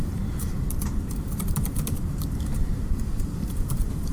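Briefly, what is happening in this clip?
Typing on a computer keyboard.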